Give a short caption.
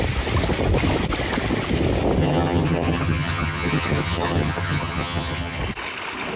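Wind buffeting the microphone over small waves lapping on a lakeshore, in gusts that swell and fade.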